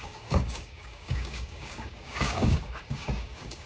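Cardboard boxes being shifted and set down by hand: a few irregular dull thumps and scuffs, with a busier cluster a little past halfway.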